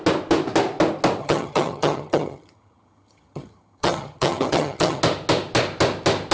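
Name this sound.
hammer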